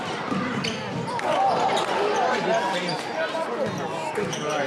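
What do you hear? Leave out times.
A basketball being dribbled, with sneakers squeaking on the court and crowd voices echoing through a gym.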